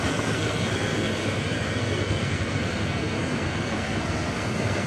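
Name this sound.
diesel railcar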